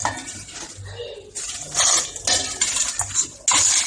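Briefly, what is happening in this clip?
Chopped onions tipped into a stainless steel bowl and mixed by hand into spice-coated raw chicken: irregular rustling and scraping against the steel.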